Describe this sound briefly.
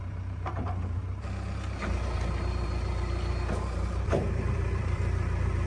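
JCB 3DX backhoe loader's diesel engine running steadily, its note shifting up in steps a few times, with a few faint knocks.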